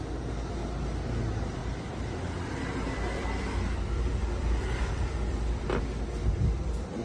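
Steady city street traffic rumble, with a couple of sharp knocks near the end.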